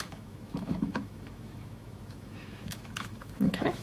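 Clear acrylic stamp block with a photopolymer stamp pressed onto card and lifted off the mat: a few faint sharp clicks and soft knocks, about a second in and again near the end.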